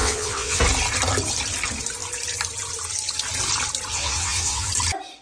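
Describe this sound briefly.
Tap water running into a steel bowl of raw fish pieces in a sink as they are rinsed by hand.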